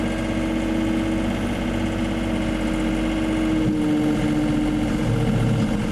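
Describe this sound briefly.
Case CX39B mini excavator's diesel engine running steadily while its hydraulic arm and bucket dig into the soil, the engine note shifting a little as the load changes.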